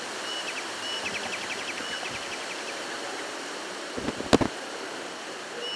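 Steady hiss of outdoor ambience with faint high chirps, including a quick trill a little over a second in, and one sharp click about four and a half seconds in.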